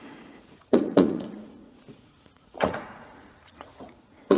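A handful of sharp clunks and knocks, some ringing briefly, as the new hydraulic loader valve and its short return pipe are worked into place against the loader frame.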